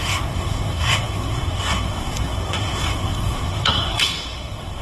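Light metal clicks and ticks at irregular spacing as a 5 mm T-handle hex key turns the bolt of a stainless steel exhaust barrel clamp, snugging it onto the mid pipe. Two sharper clicks come close together about three and a half seconds in.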